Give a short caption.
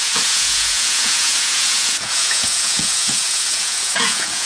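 Green vegetables sizzling in a large wok as they are stir-fried, with a metal spatula scraping and knocking against the pan.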